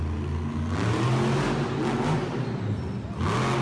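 Monster truck engine revving hard under full throttle as the truck accelerates. It surges loudly about a second in, dips, and surges again near the end as the truck lifts into a wheelie.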